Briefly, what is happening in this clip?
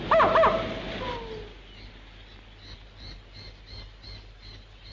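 Wild animal calls from the jungle.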